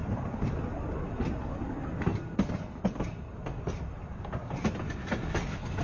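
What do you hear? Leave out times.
Blackpool 'Boat' tram running along the line: a steady rumble of wheels and running gear.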